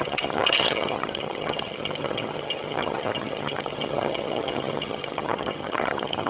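Wind rushing over the microphone of a camera on a moving bicycle, with car traffic running alongside on a city street. Three sharp clicks or rattles in the first second, and smaller ticks later.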